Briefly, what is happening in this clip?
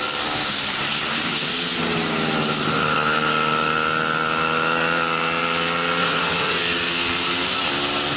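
Bajaj Pulsar 200 NS single-cylinder four-stroke engine at full race pace, heard from the bike itself: the revs climb through the gears and drop back for the corners several times, over a steady rush of wind.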